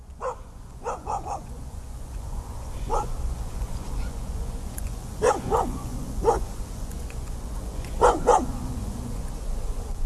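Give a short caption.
A dog barking in a field recording.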